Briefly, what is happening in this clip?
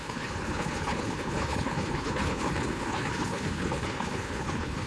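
Freight train wagons rolling past close by at speed, a steady wheel-on-rail rumble and clatter.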